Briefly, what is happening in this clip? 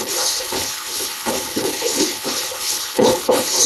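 Wooden spoon stirring and scraping roti crumbs roasting in ghee around a non-stick pot: a run of short scrapes, with a few sharp knocks of the spoon against the pot.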